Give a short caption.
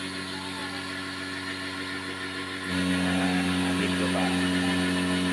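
Cotton candy machine running, its spinning head's electric motor giving a steady, even hum.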